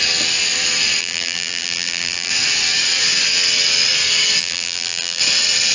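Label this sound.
steam engine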